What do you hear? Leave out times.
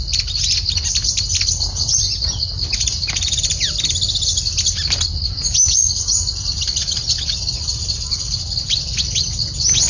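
Sunbirds chirping.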